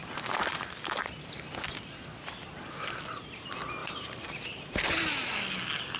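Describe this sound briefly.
Buzzbait being cast and reeled back from the bank.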